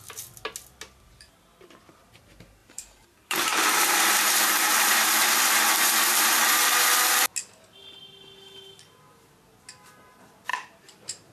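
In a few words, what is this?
mixer grinder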